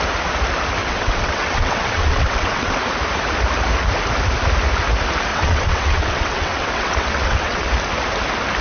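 Shallow river water flowing over a line of rocks, a faint steady rush, with low wind rumble on the microphone now and then.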